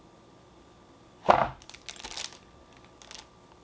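Handling noise from unboxed merchandise and its packaging: a sharp knock about one and a half seconds in, followed by brief crinkly rustles.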